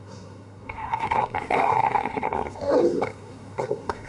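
Drink being sucked up through a plastic straw with a rough, bubbly slurping noise for a second or two, followed by a brief sound that falls in pitch, like a swallow.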